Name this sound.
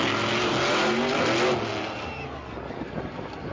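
monster truck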